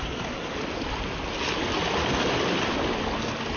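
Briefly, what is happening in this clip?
Waves washing and surging, with some wind on the microphone.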